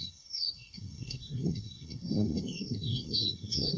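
A caboclinho seedeater singing short, falling whistled notes, repeated many times, over wind rumbling on the microphone.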